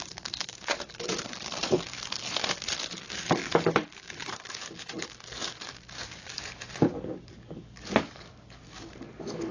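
Plastic shrink-wrap being torn and crinkled off a trading-card tin. The crackling is dense for the first four seconds, then thins to sparser crinkles with two sharp clicks near the end.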